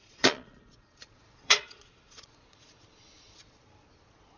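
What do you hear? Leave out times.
Metal tools and parts clinking and knocking together as they are handled: a few separate sharp clinks.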